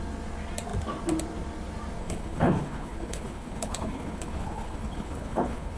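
About eight sharp clicks from a computer mouse and keyboard, scattered irregularly while an object is resized and dragged in a drawing program, over a low steady hum.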